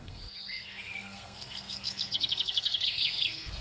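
Songbirds chirping and twittering, with a fast trill of rapid, evenly spaced notes from about two seconds in.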